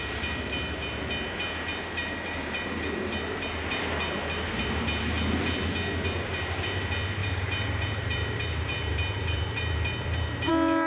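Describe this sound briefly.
An approaching lash-up of Denver & Rio Grande Western SD45 diesel locomotives, their big EMD engines running with a steady low drone.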